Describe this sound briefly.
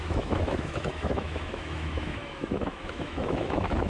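X-Pro Tahiti 150 scooter's 150cc single-cylinder four-stroke engine running under way at about 20 mph, under heavy wind buffeting on the microphone that rises and falls.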